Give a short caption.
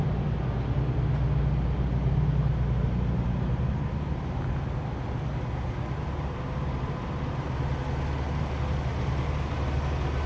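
Steady low hum of parked semi-trucks' diesel engines running.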